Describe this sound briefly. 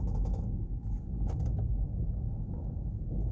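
Car driving at low speed, its engine and tyre rumble heard from inside the cabin as a steady low drone.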